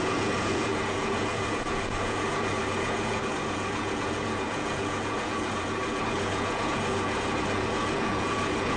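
Milling machine running an end mill across the face of an old vise part, taking a steady cut: a constant machine hum with several held tones over an even cutting noise.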